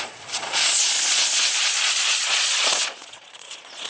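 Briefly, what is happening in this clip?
Small fireworks strapped to the arms of a fidget spinner burning and driving it round.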